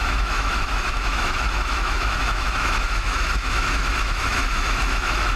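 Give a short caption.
Steady roar of wind buffeting the microphone and a Rogers Bros street luge's wheels rolling on asphalt at high speed, with a constant hum from the wheels.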